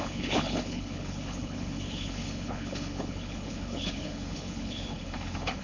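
JCB 3DX backhoe loader's diesel engine running steadily under hydraulic load as the backhoe arm drags its bucket through sand, with a few sharp knocks near the start.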